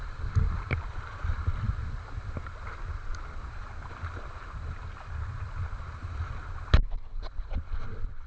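Wind buffeting the camera microphone in heavy, uneven gusts over the rush of choppy sea water. About three quarters of the way in comes a loud knock. After it the sound turns muffled, with several more knocks and thumps as the camera is handled or dipped.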